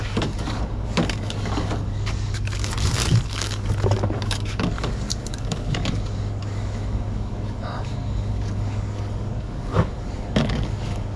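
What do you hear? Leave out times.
Plastic sports-drink bottles being handled and set onto metal store shelving: irregular clicks, knocks and scrapes as they are slid and lined up, over a steady low hum.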